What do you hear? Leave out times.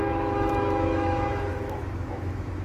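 CSX freight locomotive's air horn on an approaching train.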